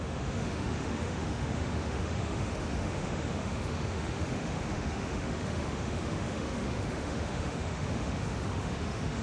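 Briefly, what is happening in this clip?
Mountain torrent rushing through a narrow rock gorge.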